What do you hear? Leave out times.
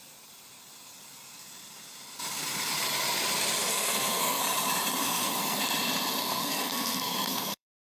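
Steady hiss from a 16mm-scale live-steam Hunslet model locomotive working in snow.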